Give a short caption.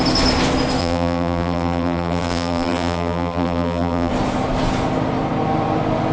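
Mercedes-Benz O530 Citaro city bus with ZF Ecomat automatic gearbox driving, heard from inside the passenger cabin: a steady diesel engine drone whose pitch rises and falls slowly, with occasional rattles from the interior fittings.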